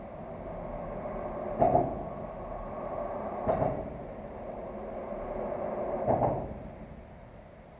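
Vehicles crossing the road bridge overhead, heard from underneath the deck. Three times a rising tyre hum ends in a short double thump as the wheels hit the deck joint.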